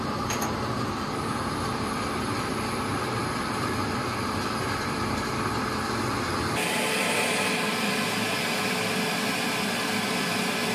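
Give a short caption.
Soldering torch flame hissing steadily over a ventilation fan's hum, heating a flux-coated brass piece and its solder chips before the solder flows.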